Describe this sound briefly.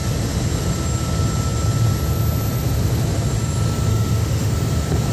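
Homemade belt sander driven by a salvaged washing-machine motor through a V-belt and pulleys, running steadily: a continuous hum and rush of machine noise with a faint steady high whine.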